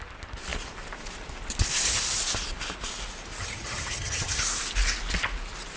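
Paperback book handled close to the microphone: a sharp tap about one and a half seconds in, then the pages rustle as they are leafed through, with a few small clicks near the end.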